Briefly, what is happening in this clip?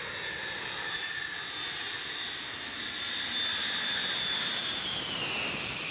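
Boeing 707 jet engines passing low overhead on approach.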